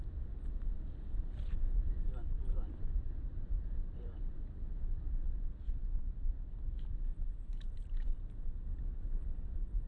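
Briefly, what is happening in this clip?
Wind buffeting the microphone, a steady low rumble throughout.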